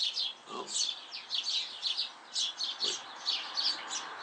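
Small songbirds chirping without pause: a rapid run of short high chirps, several a second. A brief low falling sound comes in about three quarters of a second in.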